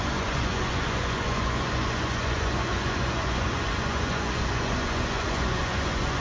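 A small hybrid rocket motor firing in a static test run, its exhaust a loud, steady rushing noise without a break.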